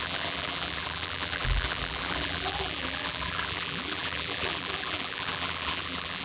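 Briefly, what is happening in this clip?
Diced chicken and onion sizzling steadily in a hot wok as they are stir-fried with a wooden spatula.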